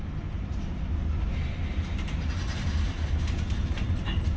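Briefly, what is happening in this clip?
Steady low rumble of a ship under way, with occasional short clicks and rattles.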